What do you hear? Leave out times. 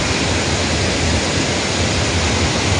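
Small rainforest waterfall tumbling into a pool, a steady rushing of water that holds an even level throughout.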